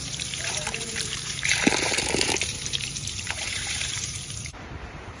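Water running from an outdoor wall tap and splashing onto a bare foot and the concrete below, loudest for about a second around two seconds in. The splashing drops away suddenly near the end.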